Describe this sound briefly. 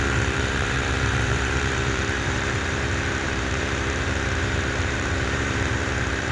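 Paramotor engine running steadily in flight.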